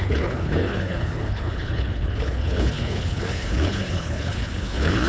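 Motorcycle engines revving and easing off, their pitch rising and falling in sweeps, with more than one bike running at once.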